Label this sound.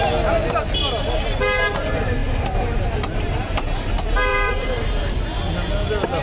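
vehicle horn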